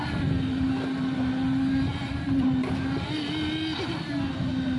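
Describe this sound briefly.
Concrete mixer machine's engine running steadily, its pitch shifting slightly up and down.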